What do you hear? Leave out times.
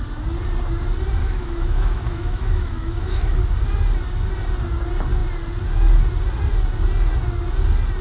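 Road bicycle ridden steadily on indoor training rollers: the tyres and roller drums give a continuous whir that wavers slightly in pitch, over a low rumble.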